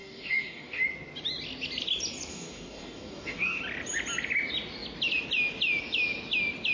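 Songbirds singing: a string of varied chirps and short phrases, then near the end a run of about six quick notes, each sweeping downward, over a faint outdoor hiss.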